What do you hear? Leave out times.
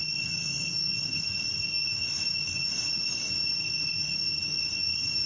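Steady, high-pitched insect drone, unchanging throughout, over a low background hum.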